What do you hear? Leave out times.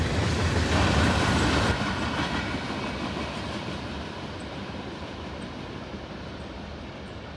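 Norfolk Southern diesel locomotives passing close by with engines running and wheels rolling on the rails.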